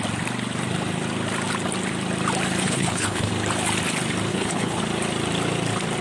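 Motor of an approaching bangka (a small motorized boat) running steadily over the flow of a shallow river, with water splashing from cupped hands a few seconds in.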